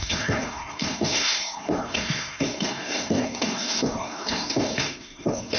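A short hand digging tool struck again and again into dry soil, roots and leaf litter while a hole is dug, in irregular knocks about two a second.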